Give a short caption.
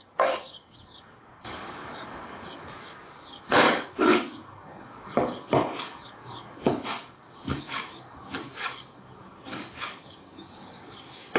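Kitchen knife chopping vegetables on a wooden cutting board.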